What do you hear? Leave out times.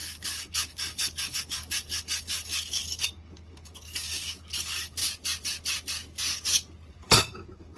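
Copper pipe ends scrubbed clean by hand with a small bristled cleaning brush, as prep before soldering.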